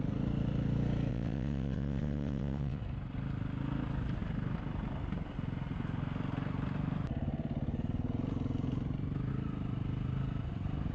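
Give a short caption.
Dirt bike engine running under way, its pitch rising and falling as the throttle opens and closes, with a few sharp clicks and clatter.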